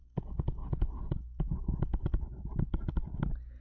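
Stylus tapping on a tablet screen while handwriting: a quick, irregular run of hard little clicks as a short label is written.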